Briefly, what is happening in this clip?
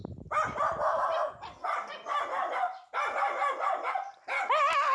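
A dog barking over and over in short barks.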